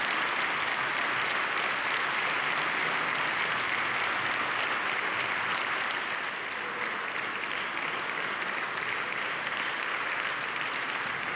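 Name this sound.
applause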